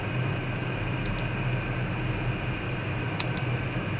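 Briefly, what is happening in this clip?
Computer mouse and keyboard clicking: about a dozen short clicks, several in quick pairs, as menu items are chosen and keys pressed. Under them runs a steady hum with faint high whining tones.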